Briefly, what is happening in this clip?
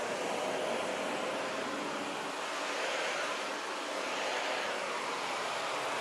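Vacuum cleaner running.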